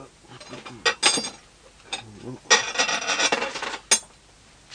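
Rubbing and scraping handling noise, with sharp knocks about a second in and again about four seconds in, and a longer stretch of scraping around the three-second mark.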